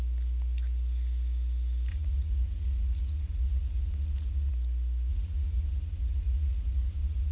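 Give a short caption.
Steady low electrical mains hum with a few weaker steady tones above it, unchanging throughout.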